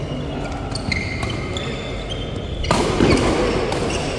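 Badminton rally: rackets hitting the shuttlecock with sharp clicks and court shoes squeaking on the court mats, with a louder burst of noise about three seconds in.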